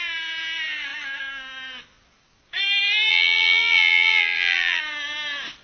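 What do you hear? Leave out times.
Young colourpoint kitten meowing: two long, drawn-out meows, each sliding down in pitch as it ends.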